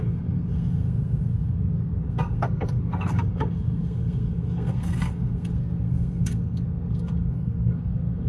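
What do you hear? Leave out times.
Light metallic clicks and clinks of hand tools working on a Mack MP8 diesel engine's exposed rocker arms and injectors, scattered through.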